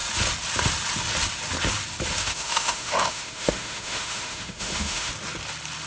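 A hand in a plastic bag mixing cubed daikon radish with wet chili seasoning in a bowl: the bag crinkles and the seasoned radish cubes squish and shift in short, irregular strokes.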